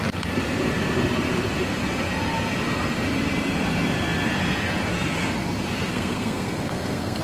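Portable butane gas stove burner hissing steadily, with a couple of light clicks about half a second and half a second in.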